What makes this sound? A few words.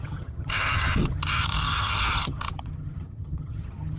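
fishing reel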